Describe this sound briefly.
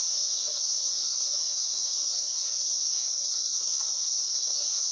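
A steady insect chorus, an even high-pitched buzz that doesn't let up, with a few faint ticks under it.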